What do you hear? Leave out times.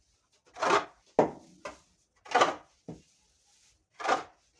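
A pitchfork tossing and turning a pile of wet straw.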